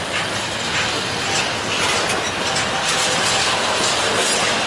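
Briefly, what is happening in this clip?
Intermodal freight train rolling past: a steady rolling noise of the cars, with wheels clicking over rail joints.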